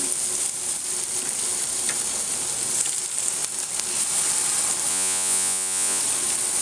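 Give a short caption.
Vegetables sizzling and frying in a stainless-steel grill wok over open barbecue flames, stirred now and then with metal tongs. A steady, loud hiss with no break.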